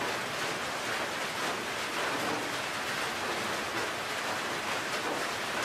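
Steady rain falling on a corrugated metal roof: an even, unbroken hiss.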